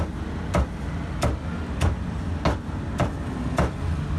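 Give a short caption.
Cleaver chopping meat on a chopping block.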